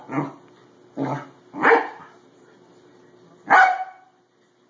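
Corgi barking at a springy door stop: several short barks in the first two seconds, then one sharp, louder bark near four seconds in.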